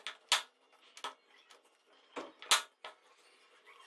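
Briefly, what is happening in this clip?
Rolling pin working a ball of dough out into a thin round on a rolling board, giving several sharp, irregular knocks and clacks as the pin strikes the board.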